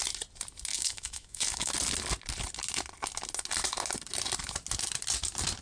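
Foil wrapper of a Magic: The Gathering booster pack being torn open and crinkled by hand: an irregular run of sharp crackles and rustles.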